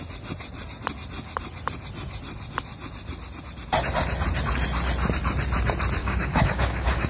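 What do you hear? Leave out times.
Leg-driven wooden fire plow.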